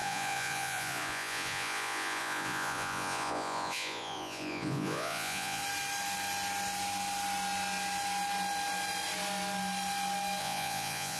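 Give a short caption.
An electric power tool motor runs in two bursts.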